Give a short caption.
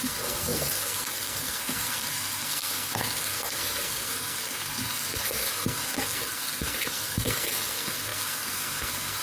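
Vegetables frying in oil in a pan, a steady sizzle as shredded cabbage is piled in and spread by hand.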